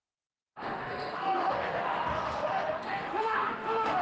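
Silence, then about three-quarters of a second in, the sound of a basketball game in a gym cuts in: a ball being dribbled on the hardwood floor over the voices of the crowd, with a hall echo.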